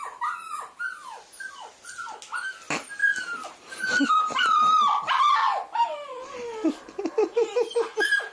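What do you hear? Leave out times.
A dog whimpering and yelping: many short, high cries that each fall in pitch, coming in quick runs with brief pauses.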